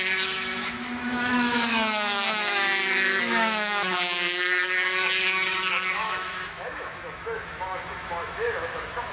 Castle Donington, UK - British Motorcycle Grand Prix 2003 ... 250 ...
250cc warm up ... Starkeys ... Donington Park ... warm up and associated sounds ... Sony ECM 959 one point stereo mic to Sony Minidisk ...